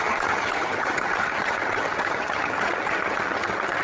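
Audience applauding, breaking out suddenly and then holding steady.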